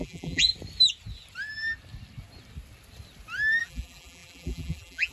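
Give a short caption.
Shepherd's whistle commands to a working sheepdog.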